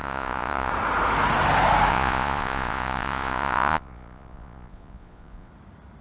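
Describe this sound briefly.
A car passing on the road.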